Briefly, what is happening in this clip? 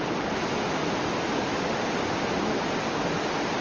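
Flash-flood torrent of muddy water rushing down a town street, a loud, steady rush of water that does not let up.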